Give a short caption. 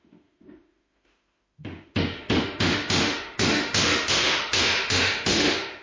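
Hammer blows nailing an angle trim onto a laminate-covered stair step.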